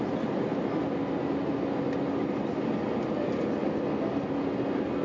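Steady cabin noise inside an Airbus A320 climbing out after takeoff: the jet engines and rushing air, with a constant low hum.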